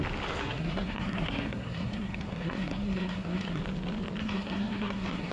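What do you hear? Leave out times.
Bicycle tyres rolling over a dirt and grass trail: a steady crackling crunch of grit under the tyres with a low wavering hum beneath, and a few sharp knocks as the bike hits bumps.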